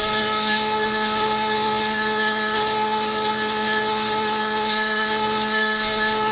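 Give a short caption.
Motor and propeller of an FPV model plane heard through its onboard camera.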